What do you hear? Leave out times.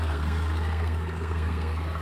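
Heavy diesel engine of earth-moving equipment running steadily with a deep, even drone.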